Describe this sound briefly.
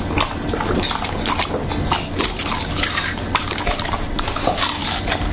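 English bulldog chewing and slurping a hand-held slice of watermelon: loud, wet smacking and crunching made of many quick clicks.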